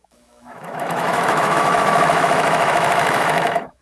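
A three-thread serger runs, stitching a rolled hem on muslin while its blade trims the fabric edge. It builds up speed over the first second, runs steadily at a fast stitch rate, then stops shortly before the end.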